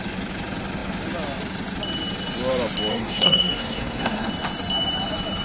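Small bells ringing in irregular jingles from about one and a half seconds in, each a clear high ring at the same pitch, as the ornamented bull moves.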